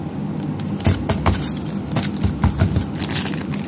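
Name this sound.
foil wrapper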